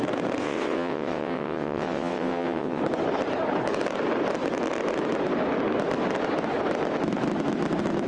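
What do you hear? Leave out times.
Castillo fireworks display by Pirotecnia Global-Foc: aerial shells bursting in a dense, unbroken run of crackling and popping at a steady, loud level.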